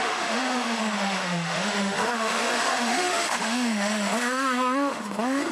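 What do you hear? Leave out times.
Rally car engines revving hard and dropping in steps through gear changes as the cars pass one after another through corners, with tyre squeal and sharp cracks over the engine note.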